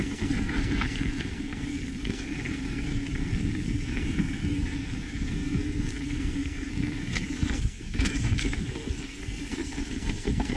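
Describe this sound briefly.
Mountain bike riding along a dirt trail: a steady rumble of tyres over the ground and wind on the camera's microphone, with a few light knocks and rattles from the bike.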